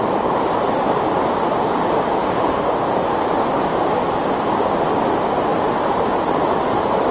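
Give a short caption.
Steady rushing of a mountain stream, water pouring over a small cascade into a pool.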